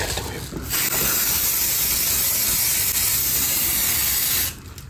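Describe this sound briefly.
Aerosol hair-colour spray can hissing as it is sprayed onto hair.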